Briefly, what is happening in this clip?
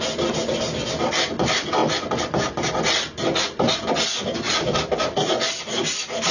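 Steel hand file rasping a wooden frame-saw part held in a vise, in quick back-and-forth strokes that dress and smooth its face.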